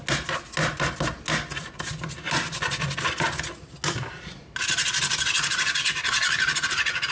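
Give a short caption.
Hands working on a stainless-steel toaster: quick scratching and rubbing strokes.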